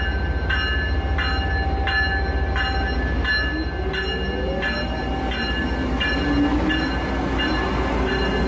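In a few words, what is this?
locomotive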